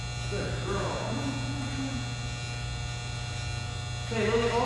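Steady low electrical hum, with faint voice-like sounds about a second in and a louder stretch near the end.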